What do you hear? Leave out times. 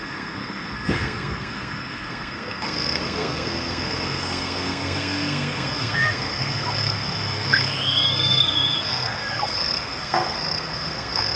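Outdoor park ambience.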